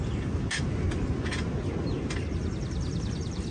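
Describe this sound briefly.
Wind buffeting the microphone in a steady low rumble.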